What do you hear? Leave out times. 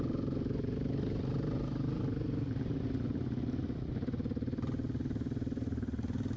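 ATV engine running steadily along a dirt trail, heard close up, its pitch rising and falling a little with the throttle.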